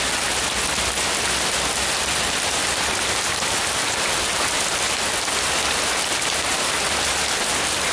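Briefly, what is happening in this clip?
Steady rain falling: an even hiss with a fine patter of individual drops.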